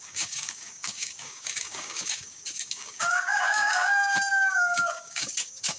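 A rooster crows once, a single call of about two seconds starting about halfway through. Around it come scattered short knocks and scrapes from a hand tool digging into soil around cassava roots.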